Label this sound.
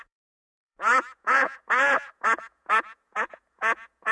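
duck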